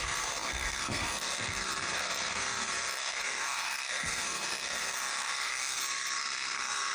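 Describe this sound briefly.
Small handheld electric pet trimmer buzzing steadily as it clips a dog's fur.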